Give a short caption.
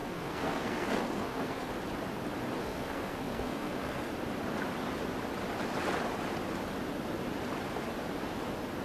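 Rough, churning water and boat wakes rushing and splashing, with wind on the microphone, a faint outboard engine hum and a few louder splashes.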